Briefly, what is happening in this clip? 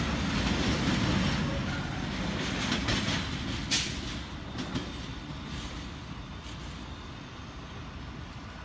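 Union Pacific double-stack container train rolling past.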